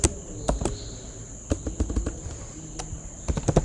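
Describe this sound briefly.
Typing on a computer keyboard: a fast, irregular run of key clicks with short pauses.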